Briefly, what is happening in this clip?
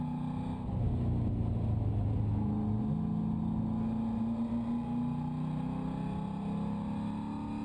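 Race car engine running hard, its pitch climbing and falling as it accelerates and slows, with several brief dips where the throttle lifts.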